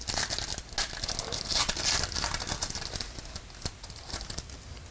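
Foil wrapper of a 2017 Select football trading-card pack being torn and peeled open by hand, a run of crackly crinkling and tearing. The sharpest tears come about one and two seconds in, then it fades to a few light crinkles.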